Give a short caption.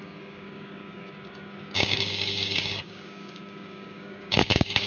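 Stick welding arc crackling and sizzling against steel in two bursts.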